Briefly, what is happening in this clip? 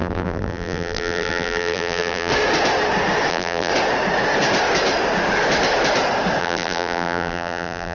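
EU07 electric locomotive and its passenger coaches passing at speed.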